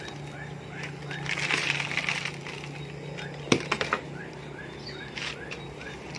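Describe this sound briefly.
Hands knocking and working an upturned plastic plant pot to loosen the root ball. Irregular sharp taps on the pot, with scratchy rustling in between as the pot and root ball shift against the leaves.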